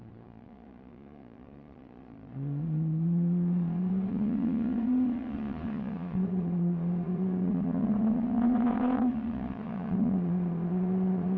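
Honda S2000's four-cylinder engine with a Mugen exhaust accelerating hard, heard from the car: quiet at first, then the revs climb, drop at an upshift about five and a half seconds in, climb again, drop at a second upshift about nine seconds in, and settle into a steady pull.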